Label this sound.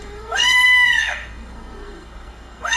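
kitten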